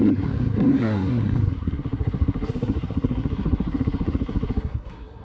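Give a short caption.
450 dirt bike's single-cylinder four-stroke engine running just after being started.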